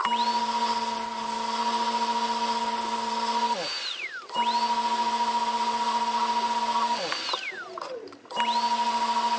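Rockler mini Excelsior wood lathe motor running with a steady hum and whine. Twice it winds down and then spins back up.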